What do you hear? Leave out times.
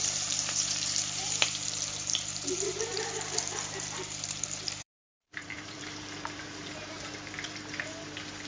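Breadcrumbed chicken Kievs shallow-frying in hot oil in a frying pan.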